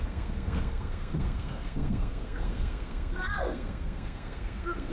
dry rock garden, Nanzenji, Kyoto - it rains, shues in plastic bags